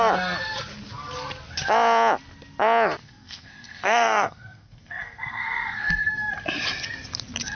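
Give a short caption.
Pet crows cawing.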